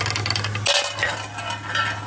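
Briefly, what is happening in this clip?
A mini billiard ball clattering fast over the bumps of a wavy wooden marble-run track.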